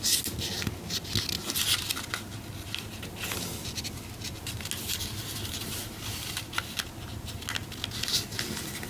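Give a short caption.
Origami paper being folded and creased by hand.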